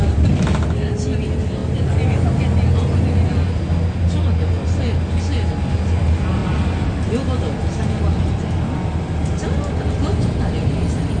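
Steady low drone of a city bus's engine and running gear heard from inside the passenger cabin while the bus is under way.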